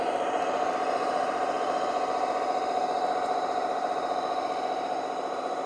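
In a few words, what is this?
RC truck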